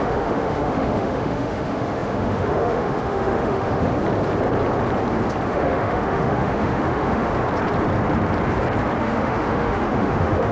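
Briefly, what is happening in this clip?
Steady rain, with traffic on wet pavement. Tyre hiss swells and fades several times as vehicles pass.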